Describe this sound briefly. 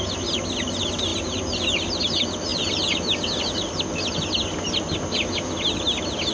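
A brood of young chicks peeping continuously, many short, high, falling cheeps overlapping, with a faint steady high tone underneath.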